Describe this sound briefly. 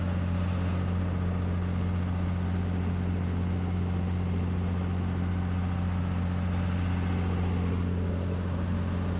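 John Deere 3350 tractor's diesel engine running steadily under load while it pulls and drives a Zmaj 222 corn picker.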